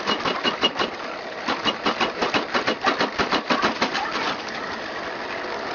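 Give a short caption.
Bench drill press running and boring a round hole into an HPL-laminated plywood panel, a rapid rasping chatter as the bit cuts into the board.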